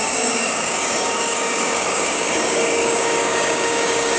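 Mixer grinder (mixie) motor running steadily at full speed with a whine, working again now that its failed overload protector switch has been replaced.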